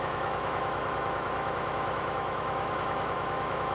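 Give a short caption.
Yanmar marine diesel engine idling.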